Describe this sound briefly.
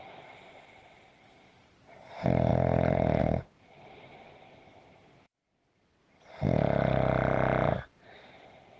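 Heavy snoring in a steady rhythm.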